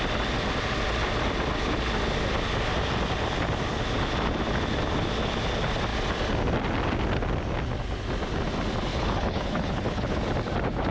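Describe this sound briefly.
Wind rushing over the microphone and the steady drone of a BMW R1200GS's boxer-twin engine, cruising at highway speed.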